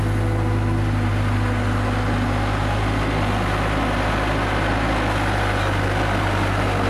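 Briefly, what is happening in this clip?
Bobcat skid-steer loader's diesel engine running steadily, its pitch shifting slightly a few times as the machine works.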